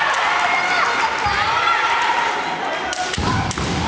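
Kendo kiai: long, high-pitched, drawn-out shouts from the women fencers, overlapping, with a few thuds of stamping feet or strikes on the wooden gym floor near the end.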